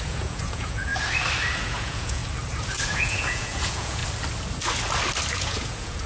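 Short animal calls, each stepping up in pitch and holding briefly, repeated a few times, over a steady outdoor background with a couple of sharp clicks in between.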